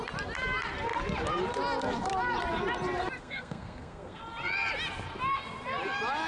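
Players shouting and calling to each other on a football pitch, high-pitched and short, with a few sharp thuds of the ball being kicked. The sound drops abruptly about three and a half seconds in, at an edit.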